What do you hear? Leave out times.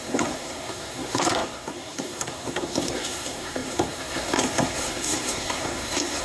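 Hands handling the plastic cable spool and tensioner parts of a Honda Odyssey power sliding door drive: irregular clicks, taps and small knocks, some sharp, with short pauses between them.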